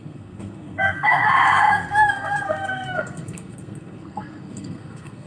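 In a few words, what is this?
rooster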